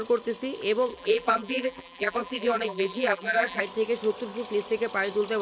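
A man speaking over the steady high whine of a 175-watt 12 V DC booster pump running as it pumps water.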